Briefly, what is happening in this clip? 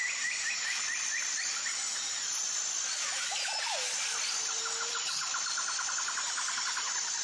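Natural ambience: insects chirping in a steady, high, even pulse.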